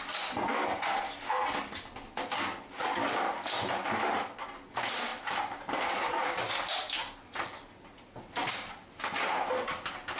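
Inflated rubber balloon being handled, its skin squeaking and rubbing under the fingers in irregular short strokes as its neck is stretched out.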